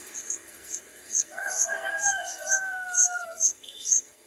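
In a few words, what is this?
bird chicks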